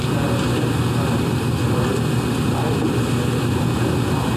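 Steady low hum and hiss of room background noise, even throughout.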